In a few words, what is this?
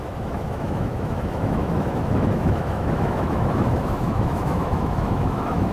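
motorcycle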